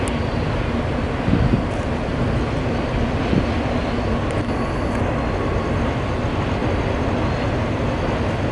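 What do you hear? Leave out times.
CSX intermodal container train rolling past: a steady rumble of wheels on rail with scattered clicks and clanks.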